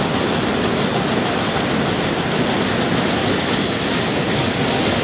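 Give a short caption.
Ocean surf breaking, a steady, dense rushing noise that never lets up.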